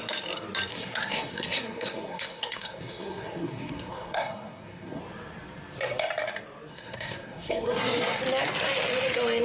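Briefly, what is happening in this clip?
Metal cans of kidney beans being opened, drained and tipped out: irregular clinks, taps and scrapes of metal.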